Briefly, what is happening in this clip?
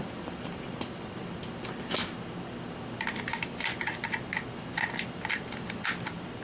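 Hard plastic toy parts clicking and clacking as a folding zord figure is handled and its parts are moved: a few separate light clicks.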